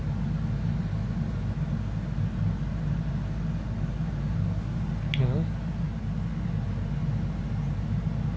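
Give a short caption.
Steady low rumble.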